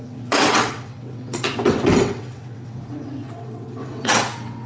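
Metal cutlery and kitchen utensils clattering as they are put into an open kitchen drawer: one clatter about half a second in, a quick run of several a second later, and one more near the end.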